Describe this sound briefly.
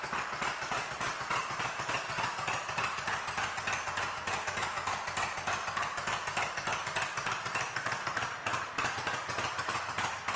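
Honda VTX 1300C V-twin engine running, a steady rapid pulsing exhaust beat.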